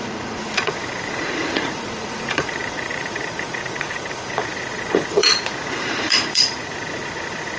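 Light metallic clicks and clinks from a brass padlock and small tools being handled: about seven short ones spread out, the loudest a little past the middle, a couple ringing briefly.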